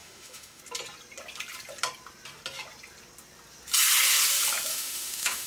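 Hot tempering pan of spices hisses sharply as a ladleful of liquid from the pressure cooker is poured into it, starting suddenly about four seconds in and dying away over a second or two. Before that, a few light clinks of a metal ladle against the pans.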